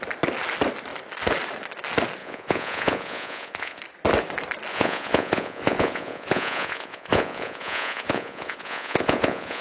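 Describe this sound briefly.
Aerial fireworks display.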